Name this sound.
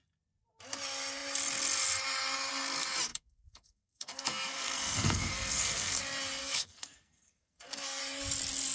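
coop door motor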